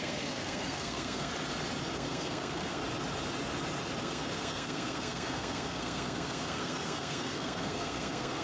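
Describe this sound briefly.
Airbus ACH135 helicopter's twin turbine engines and rotor running steadily: an even, loud rushing noise with a thin high whine over it.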